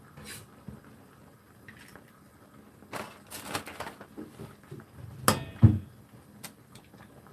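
Eggs being cracked into a pot of ramyun. There are light shell clicks and handling noises, then about five and a half seconds in an eggshell is knocked sharply twice against chopsticks. Those two knocks are the loudest sounds.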